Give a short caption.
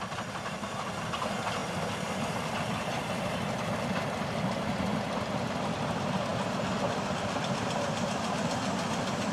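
Narrow-gauge steam locomotive working a train.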